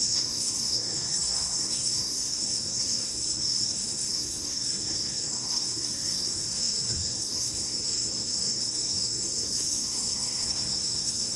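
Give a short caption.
Steady night-time chorus of crickets or other insects, an unbroken high-pitched chirring.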